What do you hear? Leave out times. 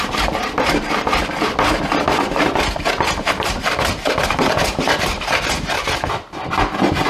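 Steel hand plane shaving a wooden table top flat, a quick run of rasping strokes of blade on wood.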